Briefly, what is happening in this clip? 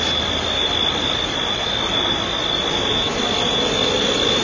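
Night insects, likely crickets, trilling.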